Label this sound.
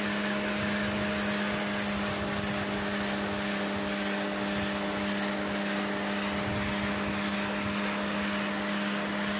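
pressure washer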